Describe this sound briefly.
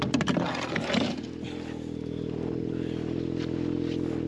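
A small engine running steadily throughout.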